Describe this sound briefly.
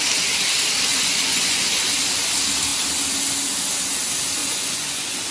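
N gauge model trains running along the track, a steady hiss of wheels and motors.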